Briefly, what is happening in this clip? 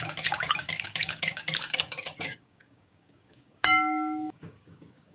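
Wire whisk beating raw eggs in a glass bowl: rapid scraping and clicking against the glass in two long spells.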